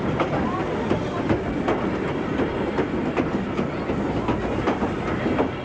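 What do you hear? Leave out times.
Railway coach wheels clattering over rail joints with a steady rumbling run, heard through an open coach window while another train slides past close by on the next track. Sharp clicks come irregularly over the rumble.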